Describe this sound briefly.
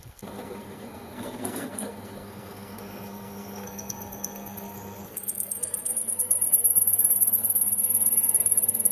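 Bench drill press: the motor hums steadily and the bit drills into wood in two louder spells with a short pause between them.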